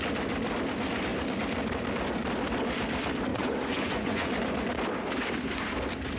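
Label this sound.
gunfire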